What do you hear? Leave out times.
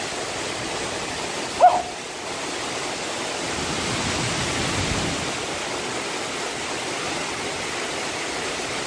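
A tall waterfall falling in many thin curtains down a rock cliff into a pool, a steady rushing hiss of falling water.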